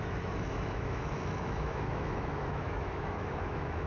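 Steady low outdoor background rumble with a faint steady hum, no distinct events.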